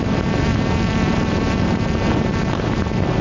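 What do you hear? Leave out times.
A high-rise building implosion: demolition charges crackle and the collapsing structure makes a long, loud, continuous rumble.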